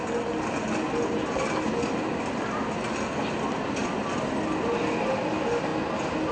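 A 381-series electric express train pulling slowly into a station platform, a steady rumble of its running gear, with a faint broken tone repeating throughout.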